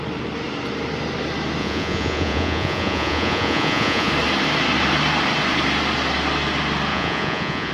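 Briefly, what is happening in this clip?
Train running at speed, heard from on board: a steady rushing rumble with a low hum underneath.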